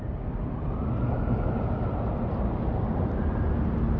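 A vehicle passing on the road: a steady rush of tyre and engine noise that builds over the first second or so and then holds.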